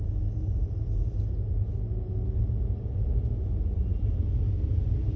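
Steady low rumble of car cabin noise, engine and road noise, from a car on a flooded road.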